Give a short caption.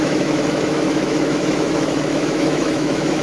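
City transit bus engine running with a steady, even drone, heard from inside the passenger cabin.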